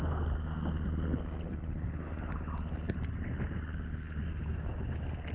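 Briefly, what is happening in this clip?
UH-60 Black Hawk helicopter's rotors beating overhead, heard from a camera at water level with wind and splashing water on the microphone.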